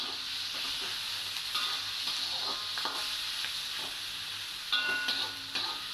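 Tomato, onion and chillies sizzling in hot oil in a kadai while a metal spatula stirs them, striking the pan in several ringing clinks.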